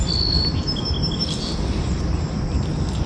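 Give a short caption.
Outdoor pondside ambience.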